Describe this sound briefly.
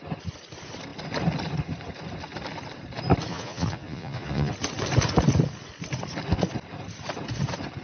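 Mountain bike riding down a rough dirt trail: an uneven run of knocks and rattles as the bike goes over bumps, with tyre and wind noise between them.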